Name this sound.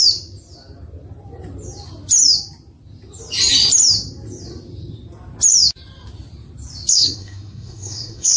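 white-eye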